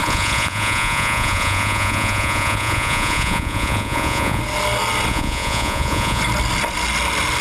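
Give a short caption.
Demolition derby car's engine running hard through open exhaust stacks that come straight up through the hood, revving up and down as the car maneuvers. A few sharp knocks cut through it.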